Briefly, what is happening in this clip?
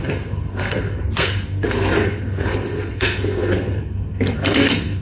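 Toy vehicles being handled on a wooden tabletop: about five sharp clicks and knocks, with scraping, rolling noise in between, over a steady low hum.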